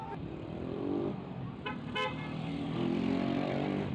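A motor vehicle engine rising in pitch as it speeds up, with two short horn toots about one and a half seconds in.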